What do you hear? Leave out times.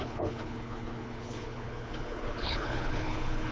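Cornstarch molding trays being lifted, knocked and shifted.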